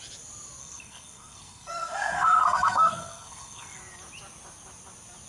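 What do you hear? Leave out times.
Zebra dove (perkutut) cooing.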